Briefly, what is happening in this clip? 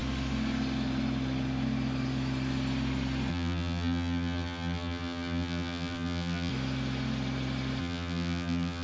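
Compact tractor diesel engine running steadily at working speed.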